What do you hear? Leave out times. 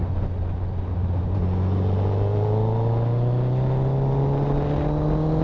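Sport motorcycle engine running steadily at cruising speed.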